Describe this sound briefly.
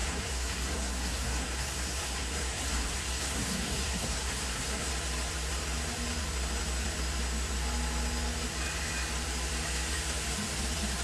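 Tormach PCNC 1100 CNC mill running, its spindle and end mill machining a 4140 steel muzzle brake held in the 4th-axis chuck. A steady low hum and an even hiss run throughout, with short tones coming and going.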